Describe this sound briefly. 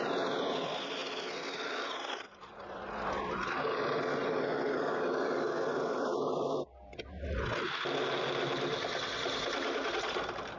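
Benchtop drill press running, its bit cutting through thick steel plate, with three short breaks.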